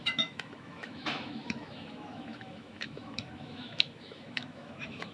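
A metal spoon clicking and scraping on a ceramic plate while food is cut and eaten: about ten light, irregular clicks, one near the start ringing briefly like a clink.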